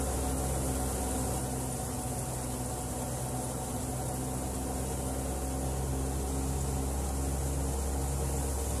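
Tractor-driven wheat thresher running at steady speed: a constant low mechanical drone with a strong high hiss over it.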